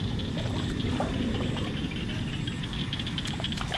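Shallow muddy paddy water sloshing and trickling as hands grope in it, with scattered small clicks and splashes, thickest in the last second or so.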